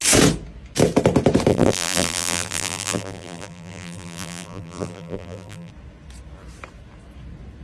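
Shoe packaging handled during an unboxing: a white cardboard shoebox and its wrapping crinkle and rustle in rapid loud crackles, first briefly under half a second in, then in a longer run about a second in. The sound then thins to scattered light taps and rustles as the box is opened and a high heel is lifted out.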